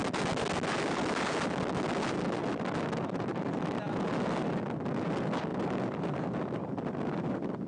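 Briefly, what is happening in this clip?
Sea-Doo Speedster 200 twin-engine jet boat running flat out at full throttle, with loud, steady engine, jet-drive and rushing water noise and heavy wind buffeting on the microphone.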